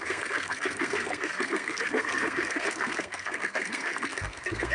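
A hand stirring and sloshing through foamy soapy water: a steady run of small wet splashes.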